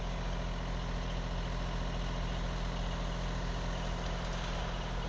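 Fire tanker's diesel engine idling steadily, a low even hum.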